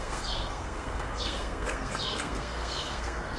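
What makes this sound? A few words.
bird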